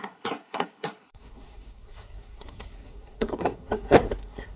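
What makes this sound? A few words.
footsteps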